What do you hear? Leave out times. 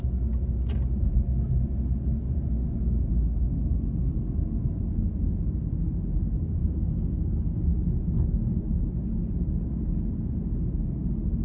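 Car engine and tyre rumble heard from inside the cabin while driving slowly.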